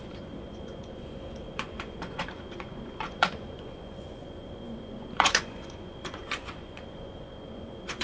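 Hard plastic toy parts clicking and knocking as the red cab of a vintage Transformers Powermaster Optimus Prime is handled and set onto its trailer base: a scattered run of sharp clicks, the loudest cluster about halfway through.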